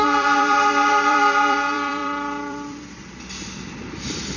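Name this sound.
train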